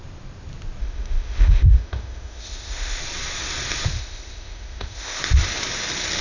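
Dual coils of a Hellvape Dead Rabbit 3 RDA firing on a box mod twice: the juice-soaked wicks sizzle on the hot coils with a steady hiss, the first firing over a second long and the second cutting off at the end. A sharp low thump comes just before the first firing and another during the second.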